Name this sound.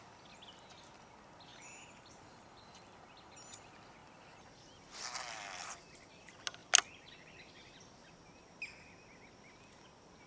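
birds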